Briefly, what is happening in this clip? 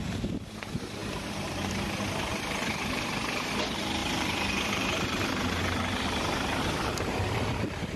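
Steady wind noise on a handheld phone microphone, with street traffic mixed in.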